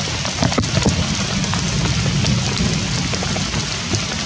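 Steady rain falling, with many separate close drops tapping sharply at irregular moments.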